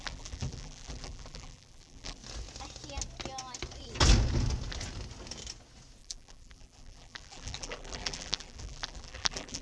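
Wind rumbling on the microphone, with scattered light clicks and knocks from the ultralight's open cockpit as the occupants move about and climb out. A heavier rumbling thump comes about four seconds in.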